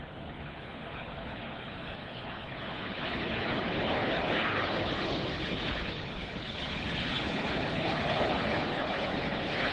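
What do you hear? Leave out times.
Boeing 777-200ER's twin jet engines on landing approach.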